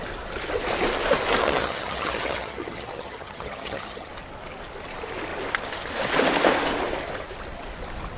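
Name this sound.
waves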